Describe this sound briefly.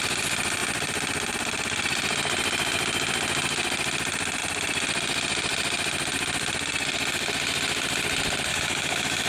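Two-wheel hand tractor's engine running steadily while plowing wet paddy mud.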